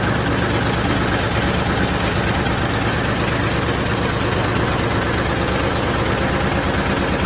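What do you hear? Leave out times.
Mitsubishi 8DC V8 marine diesel engine running steadily at idle.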